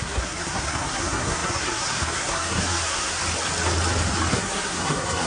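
Motorboat running across open water: a steady low engine drone under wind buffeting the microphone and water rushing past the hull, the drone growing stronger about one and a half seconds in.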